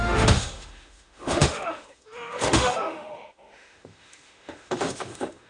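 Three heavy blows of a metal trophy statuette striking a person, about a second apart, each a loud sudden impact with a short ringing tail. Fainter, sharper knocks follow near the end.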